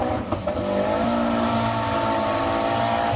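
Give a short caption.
Mitsubishi Eclipse's engine revving high as the car drives up a mud slope.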